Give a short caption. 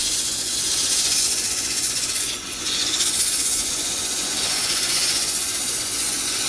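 Abrasive paper pressed against a yew vase spinning on a wood lathe, giving a steady sanding hiss over the lathe's faint hum.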